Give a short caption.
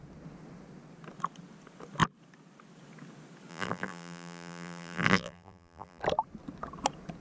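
Shallow sea water sloshing and slapping around an action camera held at the waterline, with irregular sharp splashes as small waves break over it.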